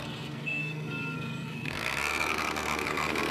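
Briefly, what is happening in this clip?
Several small motorcycle engines running in a convoy, their revs rising and falling.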